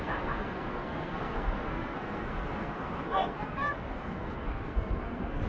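Steady wind buffeting the microphone over the wash of distant surf, with a few short, high curved calls about three and a half seconds in.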